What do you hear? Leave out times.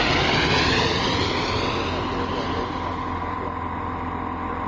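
Cabin noise of a small single-engine propeller airplane in flight.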